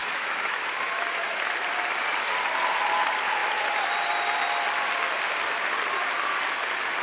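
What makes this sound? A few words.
applause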